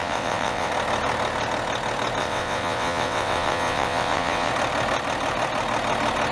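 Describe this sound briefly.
Cummins M11 10.8-litre inline-six turbo diesel of a 1995 Freightliner FLD120 semi truck, running at a steady idle.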